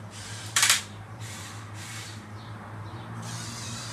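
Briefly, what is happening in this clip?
Small electric motors and gearing of a remote-controlled LEGO Technic crane running steadily as the boom is raised.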